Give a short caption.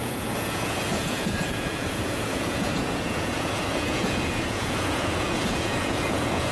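A long freight train's double-stack container well cars rolling past close by. The steel wheels make a steady, loud noise on the rail that does not let up.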